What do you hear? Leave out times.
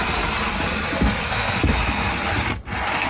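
Rivarossi 4-4-0 model locomotive running on its track, the tender-mounted motor driving worn worm and drive gears with a steady mechanical whirr and rubbing.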